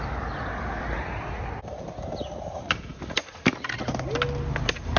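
Skateboard wheels rolling over street asphalt, then, after about two seconds, a run of sharp clacks as a board's tail is popped and the board slaps back down on the ground during flip tricks.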